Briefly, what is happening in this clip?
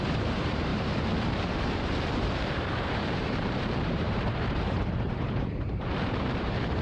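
Steady wind rush and road and engine noise from a vehicle on the move.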